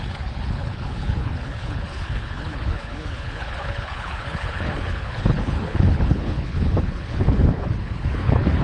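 Wind buffeting the microphone over the running engine of a small boda boda motorcycle taxi riding along a road. The wind gusts grow heavier and louder about halfway through.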